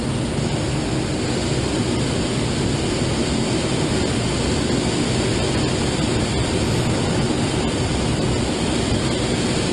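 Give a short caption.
Glider cockpit noise during an aerotow takeoff run: the wheel rumbles over a dirt runway amid rushing air, with a tow plane's engine running ahead.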